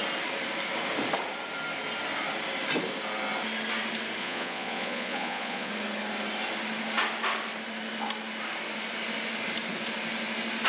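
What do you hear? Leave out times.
Factory machinery in a frozen-tuna processing plant, running with a steady hum and a hiss, with occasional sharp knocks and clatter.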